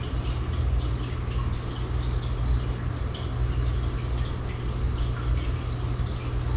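Aquarium filter water trickling and dripping, with many small splashes and bubble ticks, over a steady low hum from the pump.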